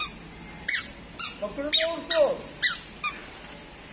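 Toddler's squeaky shoes chirping with each step, about seven short high-pitched squeaks roughly two a second.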